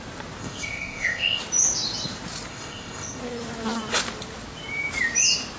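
Forest ambience: a bird sings the same short phrase of chirps and whistles twice, about a second in and again near the end. Around the middle an insect buzzes briefly, and there is one sharp click.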